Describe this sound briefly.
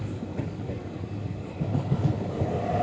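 Electric locomotive hauling freight wagons passing on the adjacent track, heard from a moving train.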